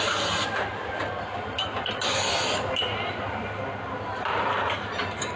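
Espresso machine steam wand hissing, cutting off about half a second in, followed by a few sharp clinks and knocks of cups and metal at the machine.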